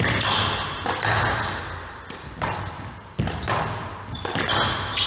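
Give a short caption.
Squash ball being struck by rackets and hitting the walls and floor of a glass court during a rally.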